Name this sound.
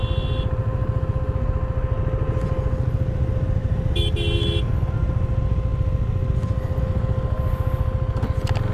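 motorcycle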